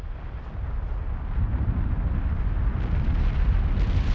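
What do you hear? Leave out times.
Volcanic lava fountain erupting.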